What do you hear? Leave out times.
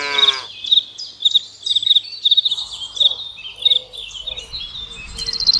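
Small birds singing.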